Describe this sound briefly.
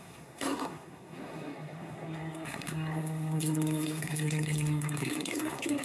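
Tap water running into an enamel kettle, with a low hum that falls slightly in pitch as it fills.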